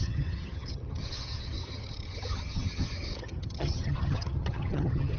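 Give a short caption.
Penn Battle 2 spinning reel being cranked to retrieve a hooked fish, its gears whirring as the handle turns, over low wind and water rumble.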